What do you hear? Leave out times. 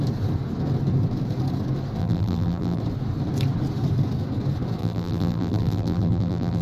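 Steady low road and engine rumble inside a moving car's cabin, on a rain-wet road.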